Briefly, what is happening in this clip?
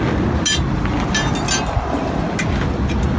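Irregular metal clinks and knocks of tire irons working a truck wheel.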